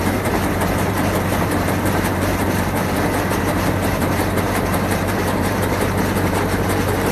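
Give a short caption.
Maschio Entry 120 round baler running, driven off a tractor's PTO, as its pickup gathers hay into the chamber, over the steady sound of the tractor engine.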